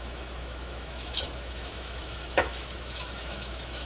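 A few light clicks and taps from bread and utensils being handled on a flat iron griddle pan, over a steady low hum.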